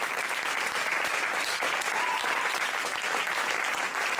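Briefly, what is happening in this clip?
Audience applauding steadily and heavily.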